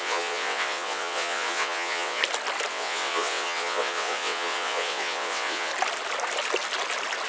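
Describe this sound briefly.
Shallow stream running over rocks in a riffle: a steady rush of water with many small splashes and trickles throughout.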